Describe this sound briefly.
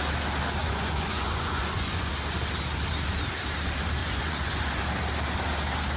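Steady road traffic noise: a continuous low rumble with hiss on top, no breaks or single events standing out.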